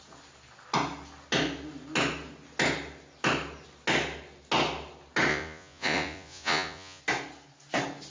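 A hammer striking over and over at a steady, even pace, about one and a half blows a second, each blow sharp with a brief ring.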